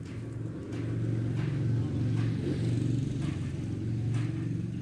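A motor vehicle's engine running, getting louder about half a second in and easing off near the end, with a few faint clicks over it.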